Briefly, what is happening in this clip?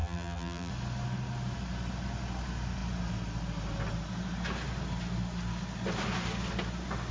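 Demolition excavator's diesel engine running steadily.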